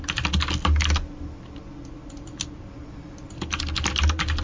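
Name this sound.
keyboard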